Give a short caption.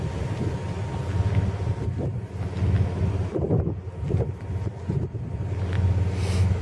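A 2001 Dodge Ram 1500's 3.9-litre V6 petrol engine idling with a steady low hum.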